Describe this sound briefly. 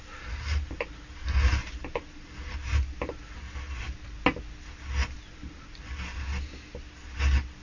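Carving chisel cutting into linden wood.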